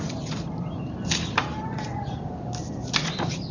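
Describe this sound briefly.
Paper picture cards being picked up off a cloth-covered table and stacked by hand: scattered soft taps, clicks and slides of card.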